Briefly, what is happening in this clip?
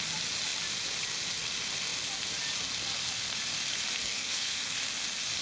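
Sliced beef sizzling steadily in its juices on a hot grill plate.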